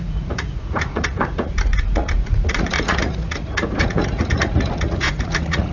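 Rapid, irregular light metal clicks and taps of a brush cutter's wheel hub being worked onto its greased axle shaft and key, getting busier about halfway through.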